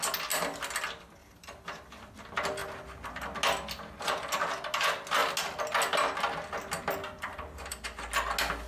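Hand ratchet clicking in short strokes as nuts are run down onto the bolts of a steel steering-rack bracket, with a few metallic clinks of tool on bracket.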